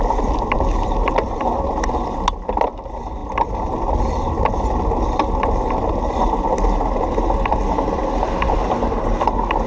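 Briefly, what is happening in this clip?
Bicycle rolling over a sidewalk, heard through a camera mounted on the bike: a steady rumble of the ride with frequent small clicks and knocks from bumps and rattling parts.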